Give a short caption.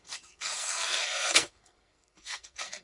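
WESN Allman titanium frame-lock folding knife's S35VN blade slicing through sheets of paper in a string of short rasping cuts with pauses between them.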